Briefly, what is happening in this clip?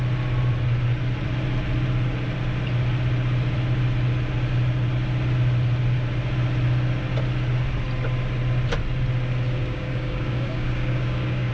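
Tractor engine running steadily while driving a rear-discharge muck spreader, heard from inside the cab as a loud, even, low hum.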